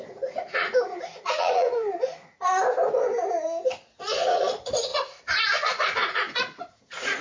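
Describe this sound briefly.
Children laughing hard, in several bursts of rapid, pulsing laughter with short breaks between them.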